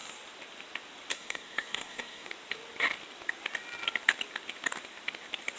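Young blue tortoiseshell cat gnawing a raw chicken back: faint, irregular crunches and clicks of teeth on bone and cartilage.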